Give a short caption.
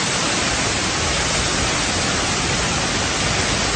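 Waterfall water rushing down rock: a steady, even hiss.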